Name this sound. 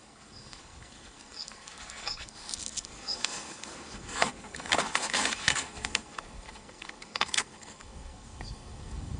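grass rustling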